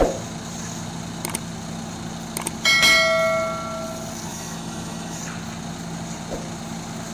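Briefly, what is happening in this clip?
Concrete mixer truck's diesel engine running steadily.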